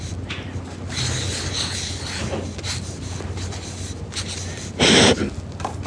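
Felt-tip marker scratching and rubbing on paper, faint and uneven, with one louder short rasp about five seconds in.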